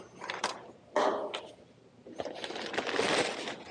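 Plastic-wrapped case of bottled water being handled and set down for delivery: a sharp knock about a second in, then crinkling and rustling of the plastic wrap.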